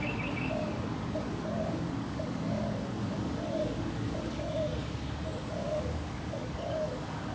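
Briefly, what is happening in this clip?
Spotted dove cooing.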